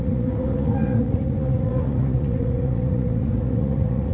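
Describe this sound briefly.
Sumitomo SH210 hydraulic excavator's diesel engine and hydraulics running under working load as it digs and swings soil into a dump truck, heard from inside the cab.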